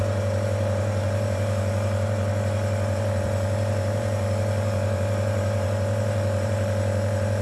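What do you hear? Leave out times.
Omron NE-C28 compressor nebulizer running, its compressor giving a steady, unchanging hum.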